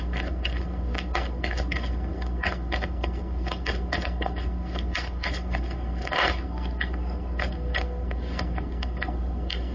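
Tarot cards being shuffled and handled: a string of irregular light clicks and taps, with one louder snap about six and a half seconds in.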